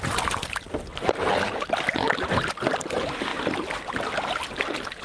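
A pig wallowing in a shallow plastic kiddie pool, its body sloshing and splashing the muddy water in a steady run of irregular splashes close by.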